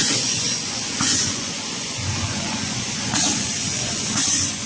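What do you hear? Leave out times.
Automatic liquid sachet packing machine running: a steady mechanical hum broken by sharp pneumatic air hisses and clacks from the piston filler and sealing jaws.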